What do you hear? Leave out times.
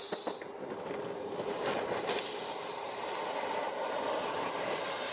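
Radio-controlled model jet's engine whining high and steady as the jet rolls on the grass after landing, the pitch creeping slowly upward.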